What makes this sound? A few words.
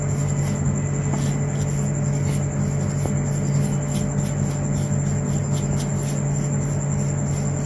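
paintbrush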